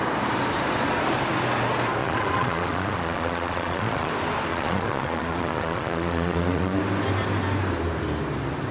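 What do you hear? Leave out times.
Steady city traffic noise, a continuous rumble and hiss of passing vehicles.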